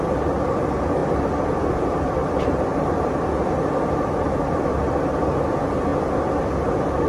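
Steady cabin noise of a KC-135 Stratotanker in flight, heard from inside the aircraft: an even rush of engine and airflow noise with a faint steady hum.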